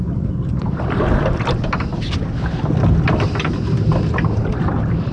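Wind buffeting the microphone, a steady low rumble, aboard a small aluminium boat at sea, with scattered sharp clicks and knocks from water and gear against the hull.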